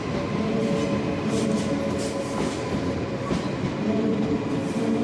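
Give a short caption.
NS VIRM double-deck electric train rolling slowly into the station, its wheels clicking over rail joints and points, over a steady high whine.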